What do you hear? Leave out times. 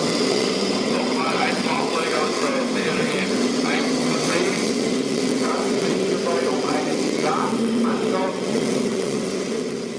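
1:8 scale radio-controlled Leopard 2A4 model tank driving over rough ground: a steady, low droning running sound that shifts slightly in pitch.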